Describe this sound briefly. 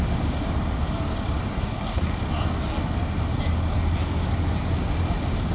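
Steady low rumble of an idling fire engine's diesel engine.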